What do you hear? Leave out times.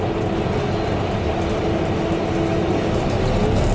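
Interior of a Scania K230UB double-decker bus heard from the upper deck: its nine-litre five-cylinder diesel and drivetrain running steadily under road rumble, with scattered rattles from the cabin.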